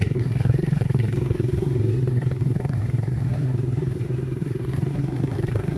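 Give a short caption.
Small underbone motorcycle engine running steadily with a low, continuous drone as the bikes are worked up a steep dirt slope.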